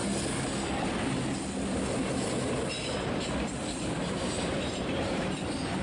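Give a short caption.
Autorack cars of a long freight train rolling past close by: steady noise of steel wheels running on the rails, with clickety-clack at the rail joints and a thin steady whine.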